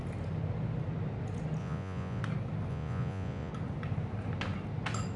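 A spoon stirring a wet yeast-and-milk mixture in a small glass bowl, scraping and clinking against the glass, with the clinks sharper and more frequent near the end.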